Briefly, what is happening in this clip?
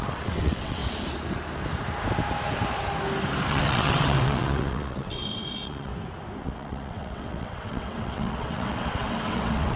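Heavy diesel trucks and lorries driving past one after another on a highway, engines running and tyres droning, the sound swelling and fading with each pass.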